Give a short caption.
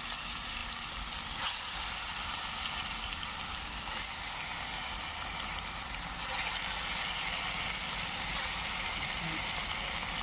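Marinated fish pieces sizzling in hot oil in a steel bowl over a wood fire: a steady, even hiss.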